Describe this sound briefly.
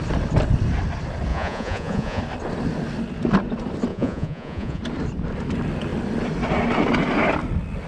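Mountain bike riding fast down a dirt trail: tyres rolling on the dirt and the bike rattling, with wind buffeting the microphone and occasional sharp knocks from the wheels hitting bumps.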